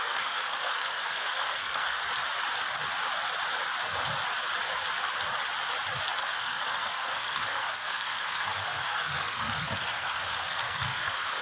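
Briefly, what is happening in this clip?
Heavy tropical rain pouring onto broad tree leaves and banana leaves, a dense steady hiss.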